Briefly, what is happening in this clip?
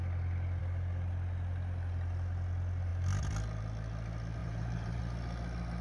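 Ferguson TO35 tractor's gasoline engine running as it drives.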